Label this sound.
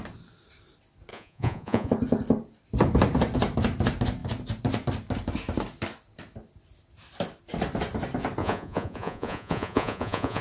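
balloon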